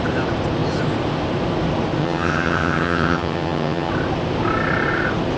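Steady road and engine noise inside a car cabin at motorway speed. A short high tone sounds twice, about two and a half seconds in and again near the end.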